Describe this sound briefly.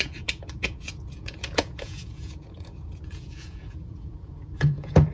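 Hard plastic Mr. Potato Head parts clicking and knocking as they are pulled out of and pushed into the plastic potato body and set down on a table: scattered light taps with a few louder knocks, over a faint steady hum.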